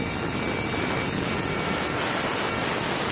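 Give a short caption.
Compressed-air blow gun blasting a fidget spinner, a loud steady hiss of air with a faint whine from the spinning bearing gliding in pitch.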